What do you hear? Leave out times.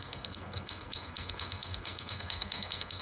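Beretta 92FS pistol and its parts being handled and cleaned, giving rapid light clicks and scrapes.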